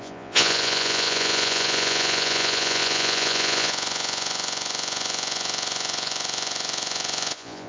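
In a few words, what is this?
airsoft gun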